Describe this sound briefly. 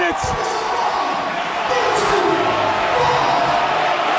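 A man shouting a speech into a handheld microphone, his voice amplified through a hall's PA and echoing, with the crowd audible beneath.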